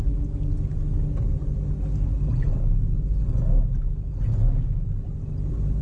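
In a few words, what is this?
boat engine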